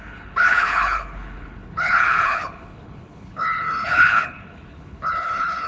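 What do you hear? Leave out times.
Domestic cats in a face-off yowling at each other.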